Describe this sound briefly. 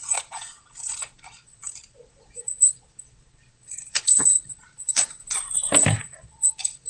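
Sewn fabric squares being cut apart along a marked diagonal line: short, separate cutting strokes and light metallic clicks and clinks from the cutting tool, with fabric being handled between them.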